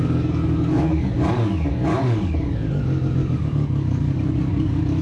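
Triumph Street Triple RS 765 cc inline-three engine running with no muffler fitted, idling loud and raw with two quick throttle blips, about one and one and a half seconds in.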